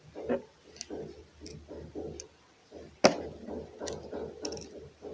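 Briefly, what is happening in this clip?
Irregular crackling and rustling of a paper greeting card being handled while decorations are pressed onto it.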